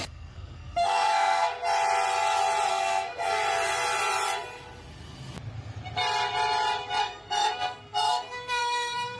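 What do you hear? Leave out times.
2800 class diesel locomotive sounding its multi-note country horn in a series of loud blasts, some long and several short, over the low rumble of its diesel engine as it approaches and passes.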